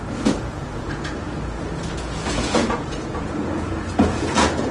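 A few light knocks and clicks of small objects being handled on a table, the loudest two close together about four seconds in.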